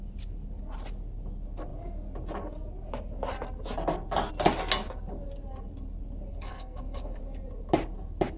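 A water bottle scraping and rustling against a motorcycle's wire basket as it is pushed into place, then a few sharp knocks near the end as the bottle is shaken against the wire to show it is held firm by its rubber bands.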